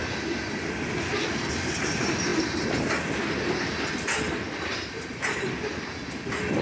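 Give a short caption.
Covered hopper cars of a BNSF grain train rolling past: a steady rumble of steel wheels on rail, with scattered clicks and clatter as the wheels pass over rail joints.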